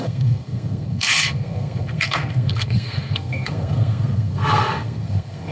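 Drink can and soft cooler bag being handled: rustling and a few light clicks, with a short hiss about half a second in, over a low steady rumble.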